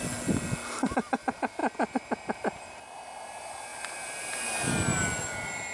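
Parkzone F4U-1A Corsair RC plane's electric motor and propeller whining as it passes overhead, the pitch dropping as it goes by. Earlier comes a quick run of about a dozen fading clicks, roughly eight a second.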